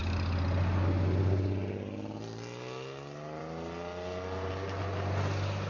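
Classic air-cooled Porsche 911 flat-six engines driving past close by, one after another; about halfway through, one engine rises steadily in pitch as it accelerates, then the sound fades.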